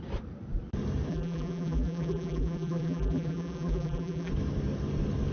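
Honda four-stroke outboard motor running with a steady low hum, which comes in abruptly about a second in.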